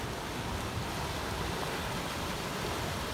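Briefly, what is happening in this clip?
Steady wash of sea surf against a rocky shore, with sea wind buffeting the microphone.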